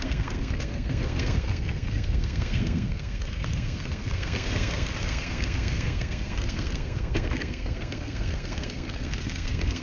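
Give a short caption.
Giant Reign enduro mountain bike riding down a dirt trail: wind buffets the GoPro's microphone over a steady rumble of tyres, with constant rattling and clicking from chain and frame over the bumps.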